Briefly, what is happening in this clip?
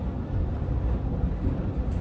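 Funicular cable car running downhill.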